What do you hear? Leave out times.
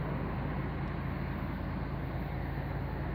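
Diesel locomotives working in the distance.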